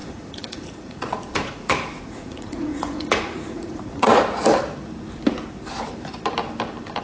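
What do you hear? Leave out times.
A paper napkin crinkling and rustling in a toddler's hands, with scattered sharp crackles and taps against a plastic high-chair tray.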